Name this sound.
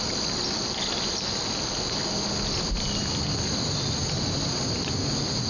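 rain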